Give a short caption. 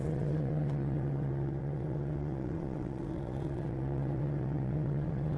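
Diamond DA42 Twin Star's two propeller engines droning steadily, heard inside the cabin.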